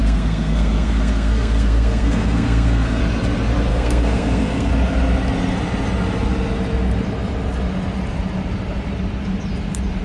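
A motor vehicle's engine running nearby: a low, steady rumble that is loudest in the first few seconds and fades gradually over the second half.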